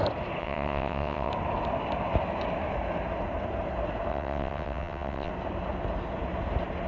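Steady rolling noise of a bicycle ride on a paved path: tyres on the road surface with a low rumble and a few faint ticks.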